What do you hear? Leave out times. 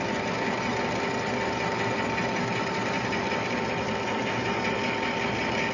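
Bulgarian-built metal lathe turning a heat-treated metal workpiece with a carbide-insert tool: steady machine running and cutting noise, with a constant whine over it.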